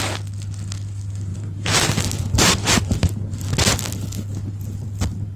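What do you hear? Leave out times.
A string of short rustles and scrapes.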